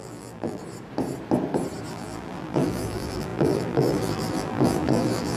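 A stylus handwriting on the glass of an interactive display: a string of short, irregular taps and scrapes as letters are formed.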